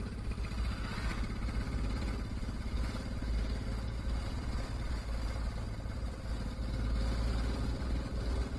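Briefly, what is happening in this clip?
Motorcycle riding along a road, picked up by a handlebar-mounted action camera: a steady low rumble of engine and wind noise.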